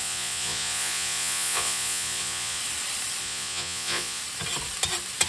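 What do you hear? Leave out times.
Burger patties and sliced onions sizzling steadily on a hot cast iron griddle.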